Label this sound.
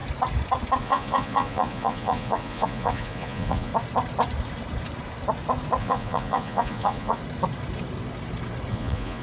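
chicken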